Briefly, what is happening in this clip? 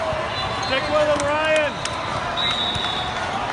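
Hall noise from an indoor volleyball tournament: volleyballs being hit and bouncing, with players' voices calling across the courts.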